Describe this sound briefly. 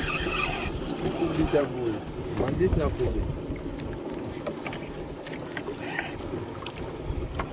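Wind buffeting the microphone over open water from a small boat.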